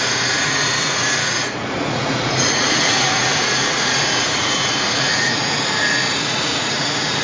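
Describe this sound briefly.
Belt grinder running with a carbon-steel knife blade pressed against the abrasive belt.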